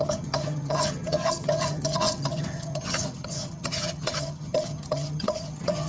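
A spoon stirring rice in water in a large pot, knocking and clinking against the pot's side several times a second.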